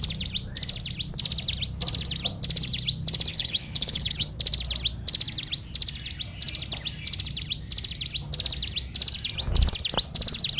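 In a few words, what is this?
prinia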